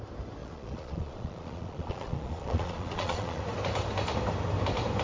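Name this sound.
train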